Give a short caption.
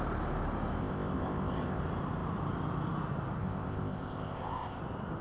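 Steady city traffic and road noise heard from a moving vehicle.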